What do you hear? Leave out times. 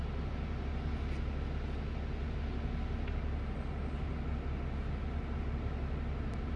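Bus engine idling, a steady low rumble with a faint hum.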